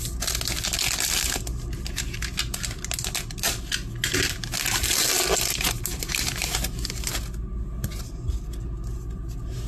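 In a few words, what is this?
card pack wrapper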